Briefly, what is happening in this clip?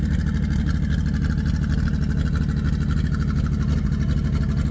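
Race car's engine idling steadily with a fast, even pulse.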